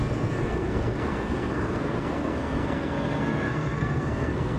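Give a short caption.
A line of farm tractors driving past one after another, their diesel engines running steadily under tyre noise on the road.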